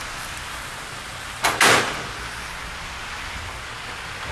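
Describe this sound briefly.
Sliding patio doors (a screen slider and a glass slider) being worked.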